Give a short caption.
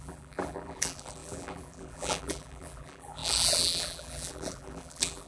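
A person eating rice and fried fish by hand, close to the microphone.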